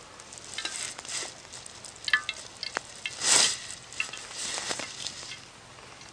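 Cooking oil poured into a hot steel wok, sizzling in short bursts, the strongest about halfway through, with a few sharp clicks over the top.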